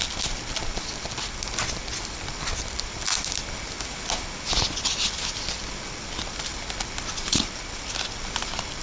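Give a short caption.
Phone-case packaging being handled: a paper leaflet and plastic tray rustling and scraping, with scattered crinkles and sharp clicks, the loudest a handful of crackles spread through.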